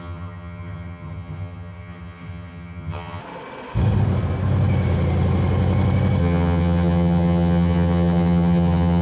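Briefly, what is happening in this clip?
2016 Audi RS7's twin-turbo 4.0-litre V8 being started.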